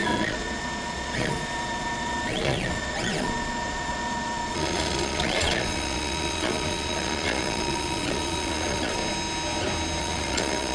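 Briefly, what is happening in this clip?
Monoprice Select Mini 3D printer printing: its stepper motors whine in steady tones as the print head and bed move.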